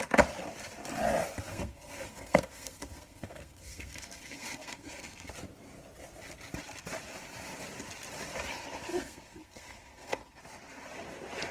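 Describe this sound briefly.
Cardboard box and plastic packaging being handled: irregular rustling, scraping and crinkling.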